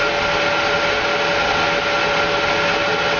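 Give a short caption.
A 1978 Chevrolet Stepside pickup cruising at steady speed, heard from inside the cab: an even rush of road and wind noise with a steady whine held at one pitch.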